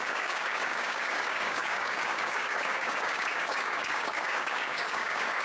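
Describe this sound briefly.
Theatre audience applauding steadily and continuously.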